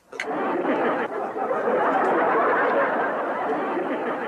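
Sitcom laugh track: studio audience laughter swells about half a second in, just after a short sharp tap, and slowly tails off near the end.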